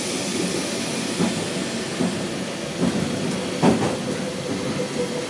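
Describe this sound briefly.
Sri Lanka Railways Class S11 diesel multiple unit heard from inside the driver's cab, running steadily with its wheels clicking over rail joints at irregular intervals.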